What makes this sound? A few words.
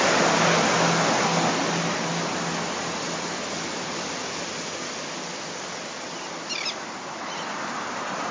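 ocean surf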